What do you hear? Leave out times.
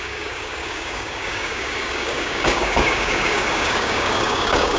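KiHa 20 diesel railcar approaching and pulling into a station, growing steadily louder.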